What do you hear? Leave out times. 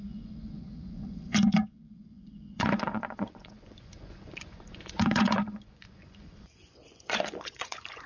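Hands sloshing and splashing in shallow muddy water while feeling through the mud for freshwater clams, in short irregular bursts.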